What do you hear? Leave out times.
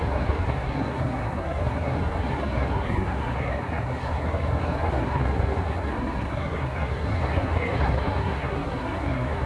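Diesel engine of a Class 207 diesel-electric multiple unit idling steadily.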